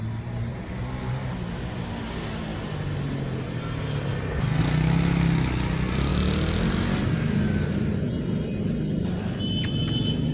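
Motor vehicle running on the road, a steady low rumble that swells as it passes about halfway through and then fades.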